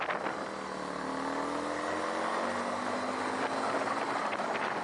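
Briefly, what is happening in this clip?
Kuba Nevada 250 twin-cylinder motorcycle engine running on the move.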